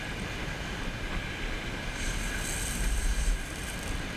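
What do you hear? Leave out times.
Wind buffeting the microphone in gusts over the steady rush of waves on a shingle beach.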